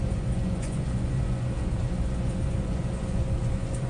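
Airliner cabin noise as the plane taxis after landing: a steady low rumble with a constant mid-pitched hum over it.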